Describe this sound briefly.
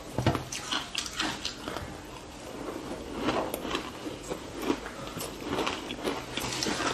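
Close-miked crunching and chewing of matcha-dusted ice, two people's bites layered together: many irregular crisp crunches.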